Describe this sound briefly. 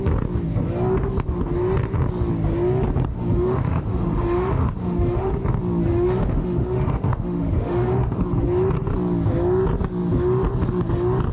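Loud, steady car engine and exhaust noise.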